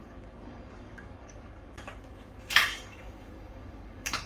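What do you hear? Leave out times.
A few short clicks and knocks of kitchen containers being handled while a smoothie is put together in a plastic blender bottle.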